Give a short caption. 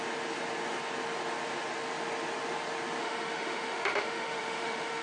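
Steady hum of bench test-equipment fans with a constant tone.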